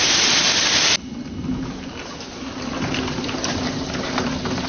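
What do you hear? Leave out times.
Heavy rain pouring down.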